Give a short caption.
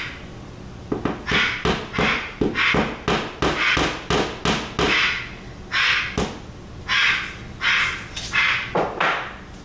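A wooden mallet knocking into a wall to make a hole for hanging.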